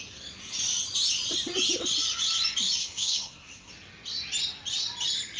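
A flock of parrots screeching: harsh, loud calls one after another, with a brief lull about three and a half seconds in.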